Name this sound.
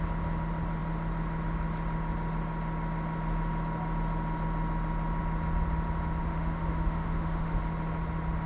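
loader engine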